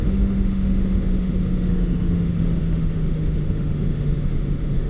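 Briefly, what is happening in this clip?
1982 Honda CB900 Custom's inline-four engine running through a Mac 4-into-1 exhaust, accelerating up through the gears.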